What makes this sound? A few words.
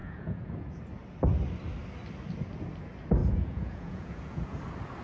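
fireworks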